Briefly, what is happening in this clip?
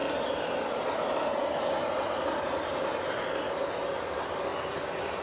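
O-gauge model diesel locomotive and its train running past on the track, a steady drone and rolling rumble.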